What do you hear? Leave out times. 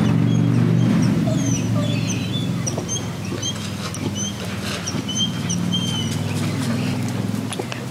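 Birds chirping.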